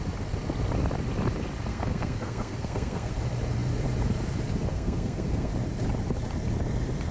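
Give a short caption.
An engine running steadily.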